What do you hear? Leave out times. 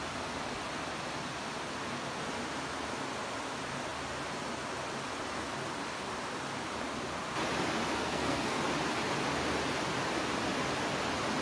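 Fountain jets splashing into a stone garden water channel, with the water rushing along it as a steady hiss.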